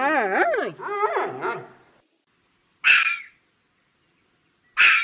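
A giant panda bleating: a wavering, up-and-down call lasting about two seconds. Then two short, harsh red fox barks, about two seconds apart.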